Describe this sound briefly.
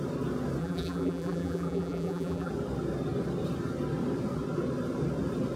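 Steady low rumbling roar, even in level.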